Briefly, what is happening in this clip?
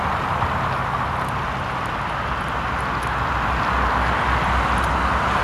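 A distant Cessna 172's four-cylinder piston engine and propeller running on the runway: a steady drone with a low hum beneath it, slowly growing louder.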